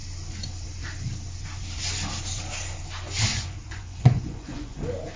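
Hot oil sizzling in a non-stick wok with turmeric powder in it, hissing up louder twice, about two and three and a half seconds in. A sharp click comes just after four seconds, over a low steady hum.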